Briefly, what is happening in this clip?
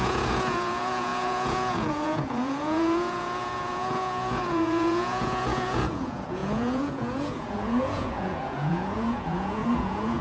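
The swapped 1.5JZ turbocharged straight-six in a Nissan S14, heard from inside the car while drifting.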